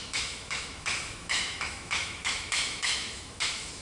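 Chalk writing on a chalkboard: a quick run of short taps and scratches, about two to three strokes a second, as each letter and symbol of an equation is drawn.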